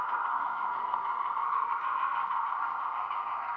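DCC sound decoder in a model Class 35 Hymek diesel-hydraulic locomotive, playing its diesel engine sound through a small tablet-type bass-enhanced speaker: a steady running note with a faint quick pulsing and little deep bass.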